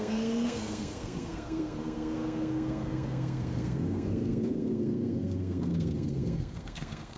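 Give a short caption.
Drift car's engine running hard, its pitch climbing and falling back several times with the throttle.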